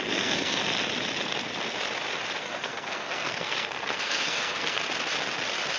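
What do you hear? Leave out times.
Airbus A350 airliner on final approach with its gear down.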